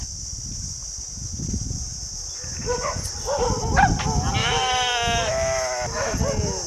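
Flock of sheep and goats bleating, several calls starting about two and a half seconds in, with one long wavering bleat about four and a half seconds in.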